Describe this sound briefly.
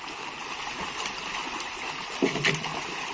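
Water splashing and churning as crowded pangasius catfish thrash at the surface inside a harvest net.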